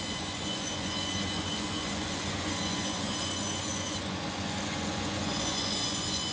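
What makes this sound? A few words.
bandsaw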